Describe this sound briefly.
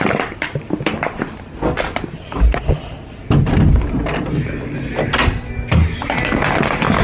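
Handling noise of a hand-held phone carried while walking: irregular clicks, knocks and rustles.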